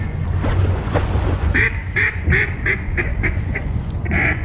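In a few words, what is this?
duck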